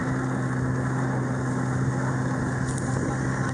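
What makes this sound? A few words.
jet ski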